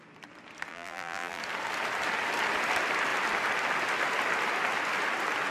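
Large audience applauding: a few scattered claps at first, swelling over about two seconds into steady, full applause.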